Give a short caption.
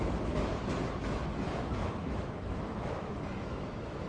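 Freight train of enclosed autorack cars rolling past at a steady pace, with a loud, even rumble of steel wheels on rail and a light clacking of the wheels.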